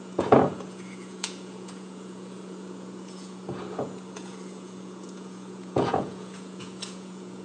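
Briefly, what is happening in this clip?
A spatula scraping and tapping against a measuring cup as thick yogurt is scraped out: about six short knocks and scrapes, spread out.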